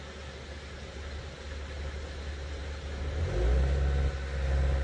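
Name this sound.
skid steer engine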